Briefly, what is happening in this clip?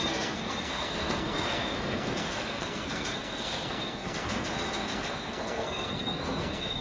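Freight flatcars loaded with concrete ties rolling past on the rails. The steel wheels give a continuous high squeal that wavers slightly in pitch, over a steady rumble of wheels on track.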